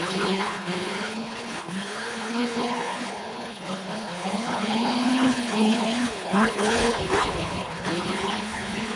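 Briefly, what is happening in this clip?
Small two-stroke petrol engines of large-scale HPI Baja RC cars lapping together, more than one engine heard at once.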